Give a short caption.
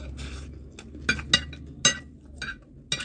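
A metal spoon clinking and scraping on a ceramic plate in scattered sharp clicks as the last of the chatpate is scooped up, between close-miked chewing of mouthfuls of it.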